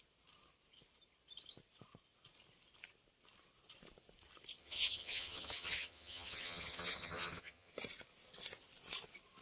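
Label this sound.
plastic bag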